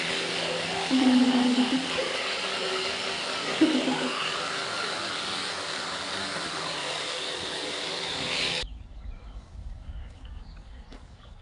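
Electric toothbrushes buzzing with a steady hum over a hiss, with a couple of short muffled voice sounds. The hum cuts off abruptly about eight and a half seconds in, leaving only a faint low wind rumble.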